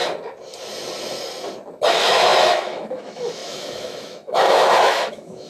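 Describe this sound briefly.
A person blowing up a latex balloon by mouth.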